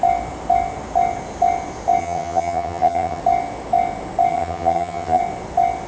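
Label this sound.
level crossing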